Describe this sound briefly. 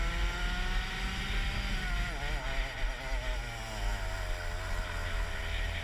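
Rotax Max 125cc single-cylinder two-stroke kart engine under power, geared long with 72/12 sprockets.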